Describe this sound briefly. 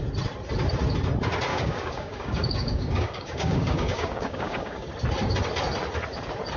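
Engine and road noise of an open-backed vehicle on the move.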